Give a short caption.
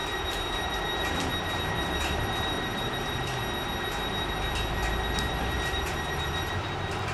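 Class 323 electric multiple unit standing at the platform with its equipment running.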